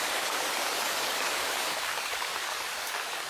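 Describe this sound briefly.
Heavy rain falling and rainwater streaming down bare granite rock faces.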